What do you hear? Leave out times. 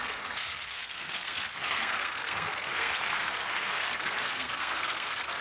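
Wind rushing over the microphone of a motorcycle riding at highway speed, about 110 km/h.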